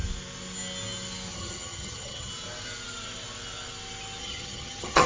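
Steady faint background hiss and hum (room tone), with a brief low thump at the very start.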